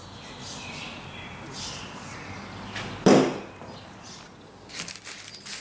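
Hands rubbing on a small plastic sample bottle as its label is pressed on, then one loud thump a little over halfway through as the bottle is set down on a wooden table. In the last second or so a plastic bag crinkles.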